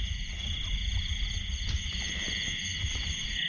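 Night chorus of frogs and insects in a flooded rice paddy: steady shrill chirping with rapid trills. A low rumble underneath stops near the end.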